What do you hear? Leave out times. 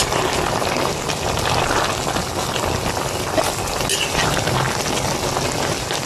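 Frog stew with rice noodles simmering and sizzling in a metal pan.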